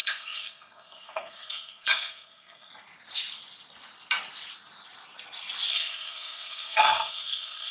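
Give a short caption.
Boneless chicken pieces frying in oil in a metal karahi while a wooden spatula stirs and scrapes them, with sharp knocks of the spatula on the pan: the chicken is being seared with fried onions and ginger-garlic paste.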